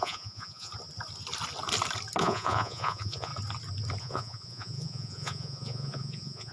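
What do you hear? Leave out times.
Water splashing and trickling as someone bathes, pouring water from a plastic container over the body. Several louder splashes come and go.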